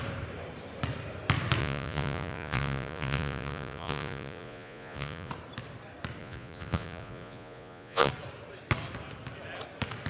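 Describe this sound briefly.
Basketballs bouncing on a hardwood gym floor in irregular dribbles and bounces as players warm up, over indistinct crowd chatter in the large gym.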